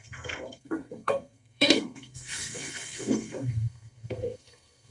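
A wooden spatula stirs and scrapes onions, tomatoes and green chillies frying in oil around an aluminium pot, with a sharp knock against the pot about two seconds in.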